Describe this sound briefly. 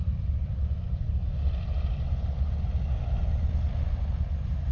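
Antonov An-2 biplane's nine-cylinder Shvetsov ASh-62 radial engine and propeller at takeoff power as it lifts off and climbs away.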